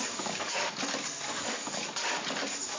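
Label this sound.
crimping machine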